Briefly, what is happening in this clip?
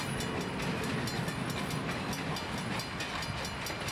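Steam-hauled freight train rolling past, a steady rumble of steel wheels on rail.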